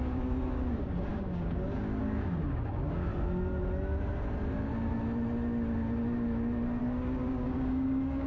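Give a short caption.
Rally car engine heard from inside the cabin while driven hard on a gravel stage.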